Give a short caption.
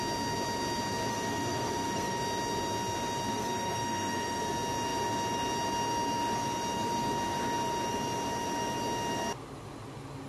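C-130 Hercules turboprop aircraft noise heard from the cargo hold, in three cut-together blocks.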